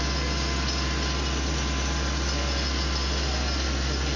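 A vehicle engine running steadily, a deep, even drone that does not change in pitch or loudness.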